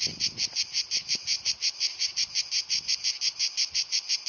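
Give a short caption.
Male Cicada orni cicadas singing: a fast, even train of rasping pulses, high-pitched and loud.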